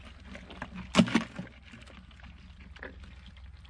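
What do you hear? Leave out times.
Live blue crabs scraping and clicking against a plastic cooler.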